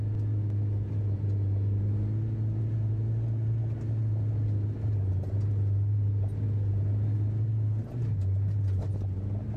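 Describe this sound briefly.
Off-road 4x4's engine heard from inside the cab, running steadily under load as it drives a snowy lane.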